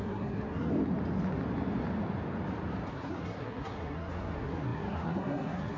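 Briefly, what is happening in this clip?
Road traffic: steady engine and tyre noise from passing vehicles, with a low hum of engines.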